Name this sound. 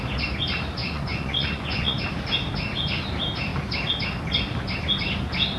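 bird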